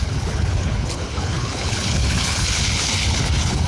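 Wind buffeting the microphone with a gusty rumble, over the steady hiss of a ground-level splash fountain's water jets spraying onto the paving.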